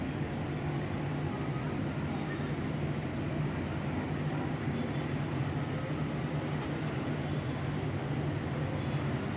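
Steady rumble of city street traffic, mostly motorbikes and cars, in an even low din without breaks.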